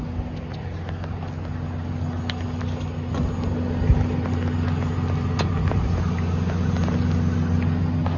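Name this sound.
diesel engine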